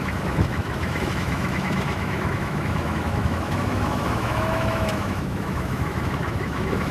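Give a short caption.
GMC Sierra 2500 plow truck's engine running steadily at low speed in first gear, with the hiss of the Meyer plow blade pushing ice-pellet snow along the driveway.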